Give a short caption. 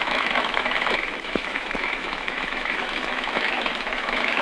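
Printing press gears turning.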